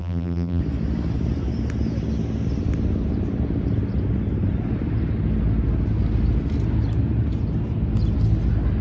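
Wind buffeting a phone's microphone: a steady low rumble that swells a little towards the end.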